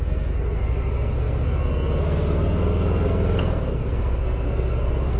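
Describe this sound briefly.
Harley-Davidson V-twin motorcycle engine running under way.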